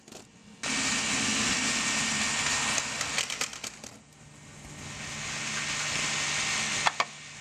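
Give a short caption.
Battery-powered Plarail Advance toy trains running on plastic track: small motors whirring and wheels rattling over the track, with a faint steady hum. The sound drops off and comes back abruptly a few times.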